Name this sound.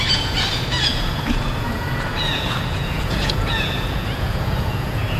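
animal calls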